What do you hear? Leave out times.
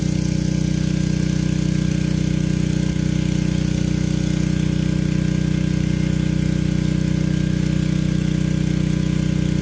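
Portable generator engine running steadily at constant speed, an even hum that does not change.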